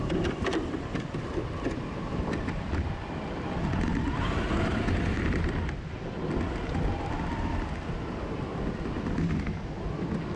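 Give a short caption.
Onboard sound of a Traxxas TRX-4 RC crawler driving over dry pine needles and dirt.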